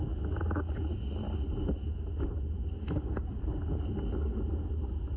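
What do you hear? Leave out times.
Heavy wind rumble on a boom-mounted action camera's microphone while windsurfing at speed over chop, with water spray and the board slapping on waves throughout.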